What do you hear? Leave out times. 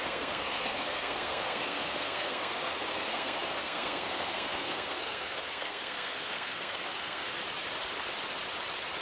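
Small waterfall pouring over mossy rocks: a steady rush of falling and splashing water.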